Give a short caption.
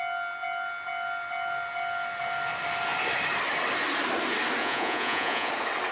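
Railway level-crossing warning bell ringing in a steady repeating pattern.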